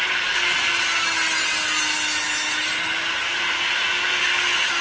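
Handheld rotary tool with a thin cut-off wheel running at high speed and cutting a metal rod held in a vise: a steady high grinding hiss over a motor hum whose pitch wavers slightly.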